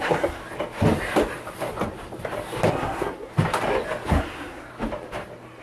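Sharp thuds on a wooden floor, four loud ones about a second and a half apart with quieter scuffling between them, from players' feet and a small ball during a rough one-on-one game of mini basketball. It goes quieter in the last second.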